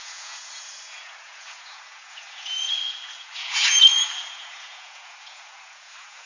Redwing Blackbird - Miner's Marsh
A close-up field-recording of a red-winged blackbird in Miner's Marsh, Kentville, Nova Scotia. This file has been more heavily post-processed in iZotope RX than I typically do but there was a conversation nearby that spoiled the take. That said, the birdsong is very front and center and easy to extract if necessary.
Post cleanup in iZotope RX 7.